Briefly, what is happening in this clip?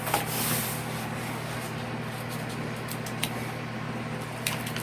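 Soft rustling and crinkling of a plastic sleeve and the protective film of an adhesive diamond painting canvas as they are handled and a corner is peeled back, with a few light ticks. A steady low hum runs underneath.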